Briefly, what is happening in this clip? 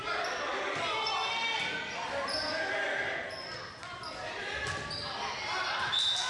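Voices of players and spectators echoing in a large gym during a volleyball rally.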